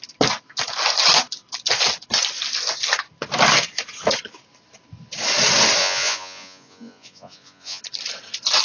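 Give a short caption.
Hands tearing open and crinkling the wrapping of a trading-card box and its foil packs, with cardboard and packs knocking on the table.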